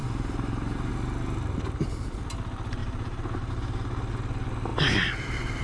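Royal Enfield Scram 411's air-cooled single-cylinder engine running steadily at low speed, with light clatter from the bike rolling over gravel. A short sweeping sound rises and falls about four and a half seconds in.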